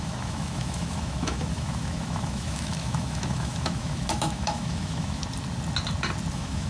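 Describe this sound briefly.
Cornstarch-coated pork pieces deep-frying in hot oil in a stainless steel pot: a steady bubbling sizzle.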